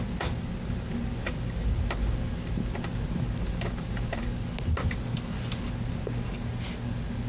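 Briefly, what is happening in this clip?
Scattered small clicks and taps of a screwdriver and screws against the metal back cover of an all-in-one computer.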